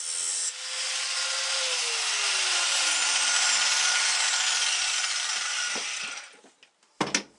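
Angle grinder grinding the cutting edge of a steel lawn mower blade, then switched off about one and a half seconds in, its pitch falling steadily as the disc spins down over several seconds. A single thump near the end.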